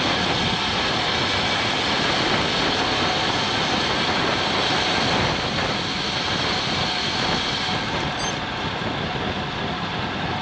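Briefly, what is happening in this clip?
Steady roar of wind over an action camera's microphone, mixed with road-bike tyres running on tarmac, on a fast downhill.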